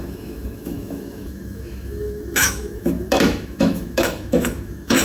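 Metal spoon stirring semolina roasting in ghee, scraping and knocking against the pan. It is faint at first, then about halfway through comes a quick run of about nine sharp scrapes and clicks.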